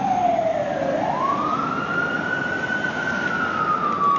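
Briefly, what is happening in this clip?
Fire engine siren on an emergency response. A few short rising chirps come first.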